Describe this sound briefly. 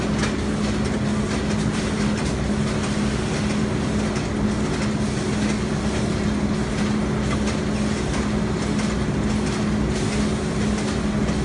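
Plastic T-shirt carrier-bag making machines running together, a steady mechanical din with a constant hum and a fine, rapid clatter of small ticks.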